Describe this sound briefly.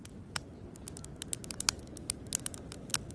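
Wood campfire crackling.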